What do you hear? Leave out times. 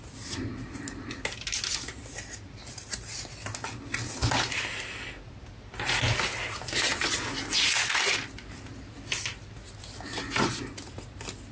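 Paper pages of a handmade junk journal turned and handled by hand: a series of short, irregular paper rustles and flaps with quiet gaps between them.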